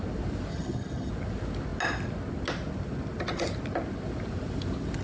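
Metal spoon clinking and scraping against a ceramic bowl while mixing food: a handful of sharp, scattered clinks, the loudest about one and a half seconds in.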